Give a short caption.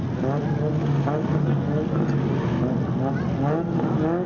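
Several demolition derby cars' engines running together at idle, with repeated revs that rise and fall throughout.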